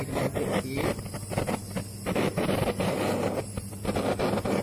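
Handheld gas kitchen torch burning with a steady rushing flame that flickers unevenly, melting grated mozzarella on bread, with a low steady hum underneath.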